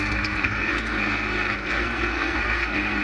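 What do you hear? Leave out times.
Ford Fiesta rallycross car's engine heard from inside the cockpit, its revs rising and falling as it races, with road and tyre noise.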